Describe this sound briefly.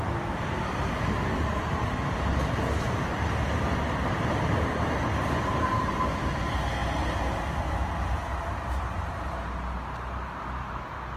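Ottawa LRT light-rail train (Alstom Citadis Spirit) at a platform.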